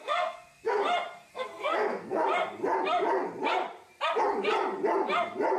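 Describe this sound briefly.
A Doberman barking over and over at a small toy remote-control helicopter hovering overhead. The barks come fast, in runs of several, with short breaks between the runs.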